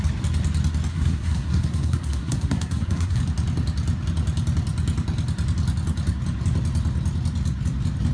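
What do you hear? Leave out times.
ATV engine idling steadily, its sound mostly low-pitched and even.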